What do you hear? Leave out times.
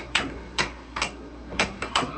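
Air hockey puck clacking against the plastic mallets and the table's rails in a rally: a quick, irregular run of sharp hard knocks.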